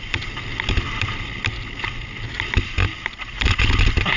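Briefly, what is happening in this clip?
Downhill mountain bike running fast over a dry, stony dirt trail: rushing wind on the rider's camera microphone and tyres on loose gravel, with frequent sharp clatters and knocks from the bike over rocks and bumps. The wind rush swells and eases, lighter in the later part where the clatters stand out.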